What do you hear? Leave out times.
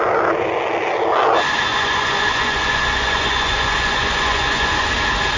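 Sukhoi Su-34's twin jet engines.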